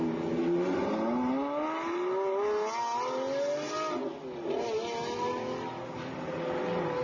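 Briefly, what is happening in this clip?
Supercar engines accelerating hard past one after another.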